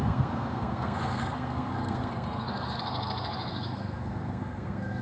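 Steady low hum of a motor vehicle's engine running close by on the bridge road, with a couple of low thumps just after the start.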